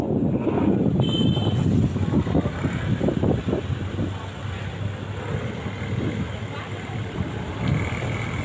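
Ride on a motor scooter: its engine running, with wind buffeting the microphone in gusts. A short high beep sounds about a second in.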